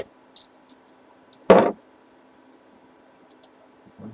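Dice tossed onto the lid of a cardboard box: a short rattle, a few light clicks, then the loudest knock a little under two seconds in.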